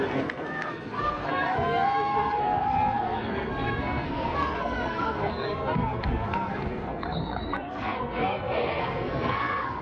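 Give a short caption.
Football stadium crowd: many spectators talking over one another in a steady babble of voices, with no announcement or cheer standing out.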